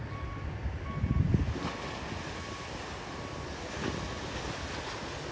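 Small waves breaking and washing up the sand, with wind buffeting the microphone, loudest about one and a half seconds in. A faint short beep repeats under it, a little under once a second.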